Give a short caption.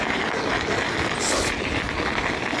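Steady rolling noise of a bicycle ridden along a gravel path, the tyres crunching over grit.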